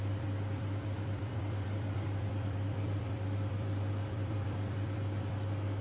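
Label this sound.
appliance hum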